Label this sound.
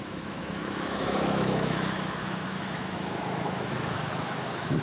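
vehicle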